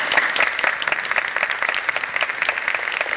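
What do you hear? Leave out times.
Audience applauding.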